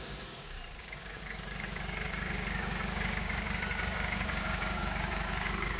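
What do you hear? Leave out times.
Turbocharged engine of a modified Datsun 620 pickup starting up.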